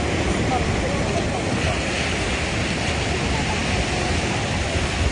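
Steady rush of surf and wind on the beach, with faint voices in the background.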